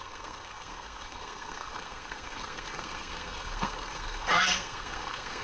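A duck quacks once, a short call nearly four and a half seconds in, over a steady background hiss.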